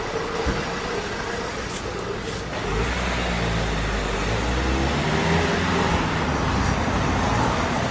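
Street traffic: a motor vehicle passes close by, its engine swelling about three seconds in and fading away near the end, over a steady background of town traffic noise.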